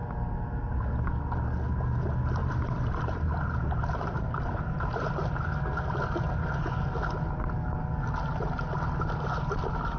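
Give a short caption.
Shallow water sloshing and lapping at the camera, with a dog splashing as it wades through it.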